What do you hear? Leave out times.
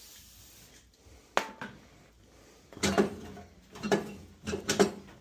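Steel burner tubes from a Burnham ES2 gas boiler clanking and clinking against one another and the boiler's sheet metal as they are pulled out and handled for cleaning, in several bursts of clatter.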